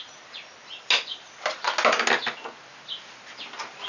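Hands handling faux-suede cord and a paper mini album on a cutting mat: light rustling, a sharp click about a second in, and a cluster of clicks and taps a second later. A few faint, short, high chirps come in between.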